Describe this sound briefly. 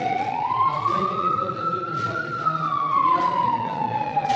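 Ambulance siren wailing.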